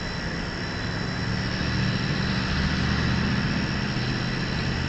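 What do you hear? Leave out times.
Outdoor ambience picked up by a trail camera's microphone: a steady high-pitched hiss and whine.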